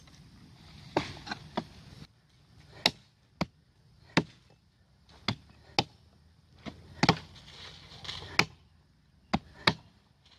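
Long-handled mattocks striking soil and roots around a tree's base: a dozen or more sharp, irregular chops, with dirt scraping between them.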